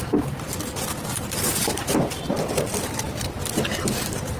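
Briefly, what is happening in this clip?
A few sharp taps or knocks over faint rustling.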